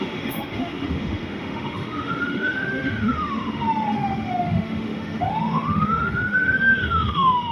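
A siren wailing, its tone rising and falling slowly twice, over the low rumble of an electric commuter train moving past.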